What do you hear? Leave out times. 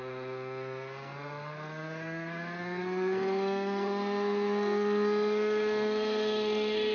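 Hirobo Shuttle glow-engine RC helicopter spooling up.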